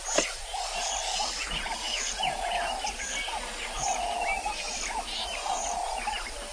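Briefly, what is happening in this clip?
Dusk bush ambience.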